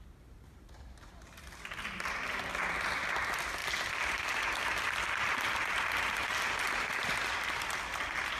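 Audience applauding, the clapping starting about one and a half seconds in and easing off near the end.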